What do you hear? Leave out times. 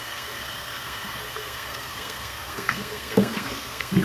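Cold tap water running into a bathroom sink.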